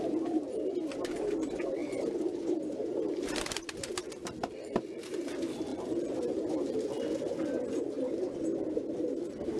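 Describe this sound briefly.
A flock of domestic Shirazi pigeons cooing continuously, many birds overlapping in a dense, steady chorus of low coos.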